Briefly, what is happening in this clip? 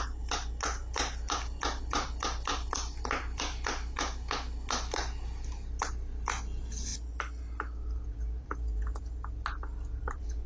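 Silicone pop-it fidget toy bubbles pushed in one at a time by a fingertip, each giving a sharp little pop.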